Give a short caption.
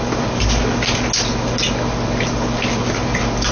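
A person chewing and eating raw mullet sashimi, with many small, irregular mouth clicks and chopstick taps over a steady low hum.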